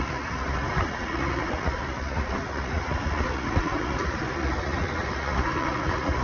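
Honda motorcycle engine running steadily at cruising speed, mixed with heavy wind buffeting on the microphone.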